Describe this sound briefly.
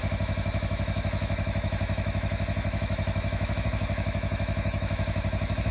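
Sport motorcycle engine idling steadily, in first gear.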